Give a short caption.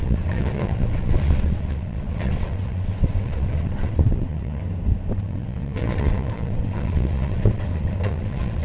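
Heavy demolition machine's diesel engine running steadily with a low hum, over scattered cracks and clatter of breaking building debris.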